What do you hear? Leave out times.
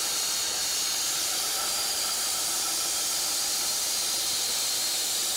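TOTAL benchtop band saw running.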